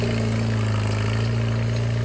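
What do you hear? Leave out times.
Farmall Super C tractor's engine running steadily under load as it pulls a one-bottom plow, holding an even pitch and level.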